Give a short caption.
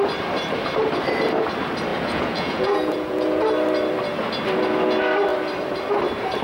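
Amtrak passenger cars rolling past close by, with a steady rolling rumble and scattered wheel clicks. A locomotive air horn sounds a chord in four blasts.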